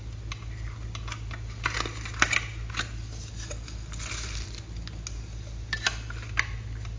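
Scattered plastic clicks and short crackles as a flower-shaped plastic case is handled and opened, with the sharpest click about two seconds in, then small glitter squares tipped out and dropping onto foam beads.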